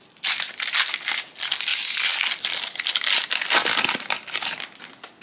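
Foil trading-card booster pack wrapper crinkling and tearing as it is ripped open by hand. The crackling is loudest in the middle and dies away about four and a half seconds in.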